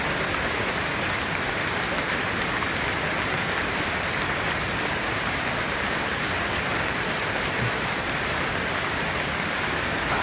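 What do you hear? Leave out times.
Steady rain, an even unbroken hiss, with a couple of single sharp taps.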